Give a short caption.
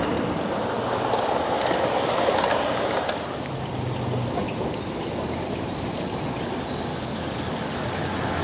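G-scale model trains rolling along garden railway track.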